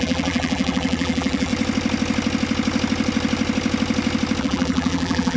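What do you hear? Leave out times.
Trailer-mounted diesel generator set running steadily, its diesel engine driving an alternator that lights a few test bulbs, with an even rapid engine pulse.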